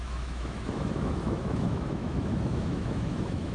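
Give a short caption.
Steady rain falling, with rolling thunder rumbling underneath.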